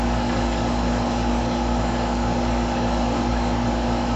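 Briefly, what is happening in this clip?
Steady machine hum with several fixed tones and no change in level, from a motor running.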